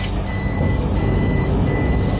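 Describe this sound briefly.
A commuter train's door-closing warning.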